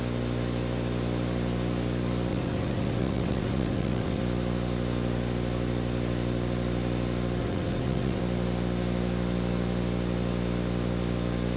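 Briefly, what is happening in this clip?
Steady hum with many overtones, unchanging throughout, over a faint hiss.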